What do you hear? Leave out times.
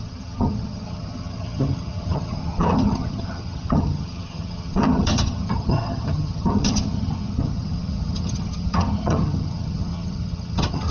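Raw chicken wings being laid one by one on the metal grates of a lit gas grill: scattered light clicks and knocks.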